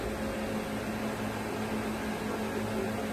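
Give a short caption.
Steady hum of a powered-up Doosan DBC250II CNC horizontal boring machine, a few steady tones over a hiss.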